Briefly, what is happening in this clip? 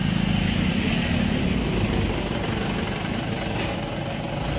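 Road traffic going by.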